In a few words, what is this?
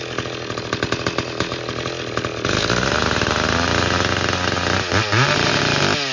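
chainsaw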